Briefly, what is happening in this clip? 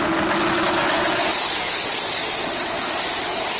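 Dirt-track race car engines running loud and steady on the track, winged sprint cars among them.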